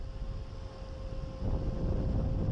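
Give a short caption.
Wind buffeting the microphone.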